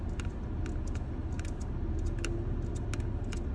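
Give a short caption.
Car driving over a sandy dirt track, heard from inside the cabin: a steady low rumble of engine and tyres, with scattered light clicks and rattles.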